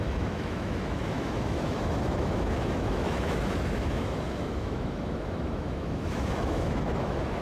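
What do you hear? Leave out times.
Ocean surf.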